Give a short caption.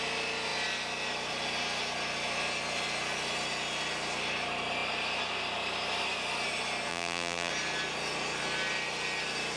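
Jobsite table saw running and ripping long boards, a steady cutting noise under load.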